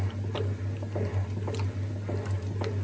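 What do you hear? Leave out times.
1950s THOR washing machine agitating a load: clothes and water sloshing with each stroke of the central agitator, over the steady hum of the machine's motor.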